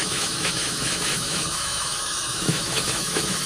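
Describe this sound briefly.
Tap water running steadily into a foamy sink while a large, coarse-pored grout sponge is soaked and squeezed in the soapy water, with a few brief wet squelches.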